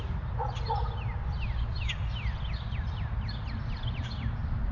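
Animal calling: a run of short, high chirps, each falling in pitch, about three a second, over a steady low rumble.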